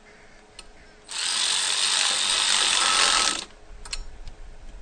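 Cordless power tool running for about two and a half seconds, starting about a second in, as it drives in a bolt on a new water pump. A few sharp clicks of the tool and socket come before and after it.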